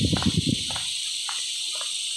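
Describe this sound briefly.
A steady, high-pitched chorus of forest insects.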